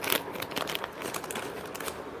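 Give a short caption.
Plastic packaging pouches crinkling and rustling as they are handled, in short, irregular crackles.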